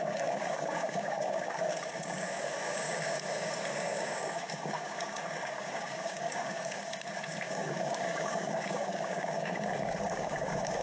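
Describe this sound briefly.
Underwater ambient noise picked up by a dive camera in its waterproof housing: a steady, muffled water rush.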